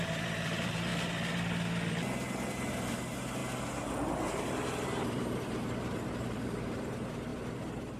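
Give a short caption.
Farm machinery running: a round baler-wrapper working with its tractor.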